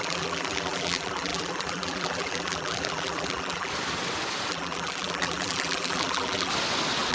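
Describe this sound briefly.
Steady rush of a mountain stream pouring over small waterfalls and rocks.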